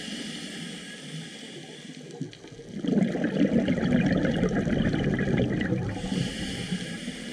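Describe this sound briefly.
Scuba diver breathing through a regulator: a rumble of exhaled bubbles.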